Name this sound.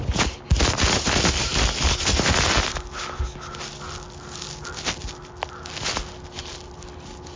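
rustling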